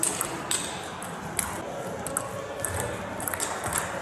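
Table tennis ball clicking off bats and the table during a rally: sharp ticks at irregular intervals over the steady background hum of a large hall.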